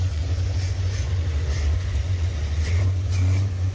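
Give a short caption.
1962 Chevrolet C10 pickup's straight-six engine running again just after being coaxed back to life.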